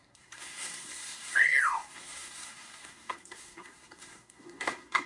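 A single short whistle about one and a half seconds in, rising briefly and then gliding down, over soft rustling and a few light knocks of packaging being handled.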